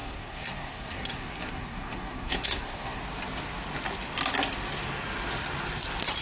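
A bunch of keys on a ring jangling as a key is worked in a door lock: a few sharp metallic clicks and jingles, busiest near the end.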